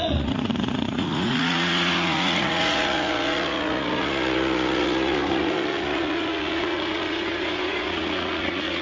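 Turbocharged sand hill-climb truck engine revving up sharply about a second in, then held at high revs with small wavers in pitch as the truck climbs the dune.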